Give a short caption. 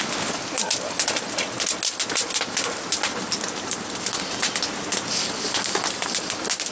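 Wood fire crackling and popping, a quick irregular run of sharp snaps, some louder than others.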